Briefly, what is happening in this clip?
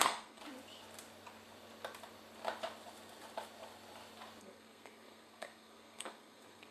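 A small cardboard toy box and its clear plastic wrap being opened by hand.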